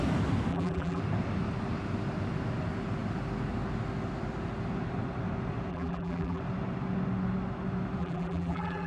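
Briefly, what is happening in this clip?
Fire trucks' diesel engines pulling away.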